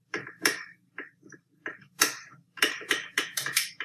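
A small screwdriver turning the fine-thread screws that hold the side plate on a Gtech AirRam's roller head: a run of sharp, irregular clicks and ticks, some in quick clusters.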